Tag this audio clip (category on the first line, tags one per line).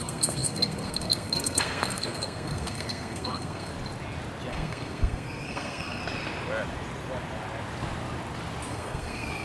Soundscapes > Urban
recording
park
walk
field